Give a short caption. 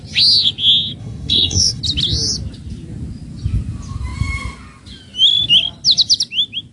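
A young tledekan laut, a flycatcher kept as a songbird, singing in repeated short bursts of high, quick warbling chirps.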